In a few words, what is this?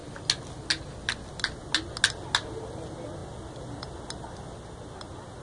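dog claws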